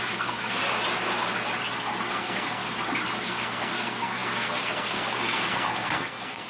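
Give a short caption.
A steady rushing noise.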